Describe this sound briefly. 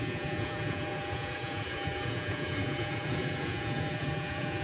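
KRL Commuterline electric multiple-unit train running past on the track, a steady rumble and rattle of wheels over rail with a few steady humming tones above it.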